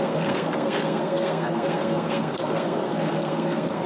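A person chewing a crisp, thin sandwich cookie (a salted caramel Oreo Thin) with the mouth closed: faint, irregular little crunches.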